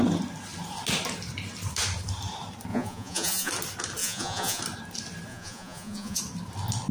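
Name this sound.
hands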